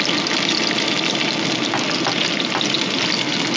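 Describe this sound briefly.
Chicken pieces sizzling in oil in a non-stick camping pan on a gas camp stove, a steady crackling fry.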